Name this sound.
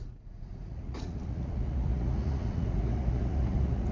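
wind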